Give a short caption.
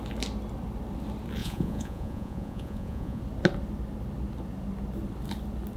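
Wire balloon whisk folding meringue into thick chocolate batter in a glass bowl: soft squishing of the batter, with a few sharp clicks of the whisk wires against the glass.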